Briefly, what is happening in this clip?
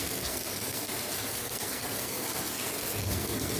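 Heavy rain falling onto a flooded concrete floor: a steady hiss of drops splashing into standing water.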